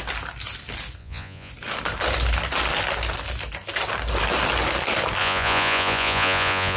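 Thin plastic bag crinkling and rustling continuously as hands pull it open and handle it.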